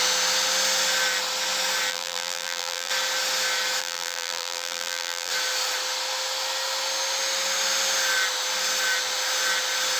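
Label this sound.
angle grinder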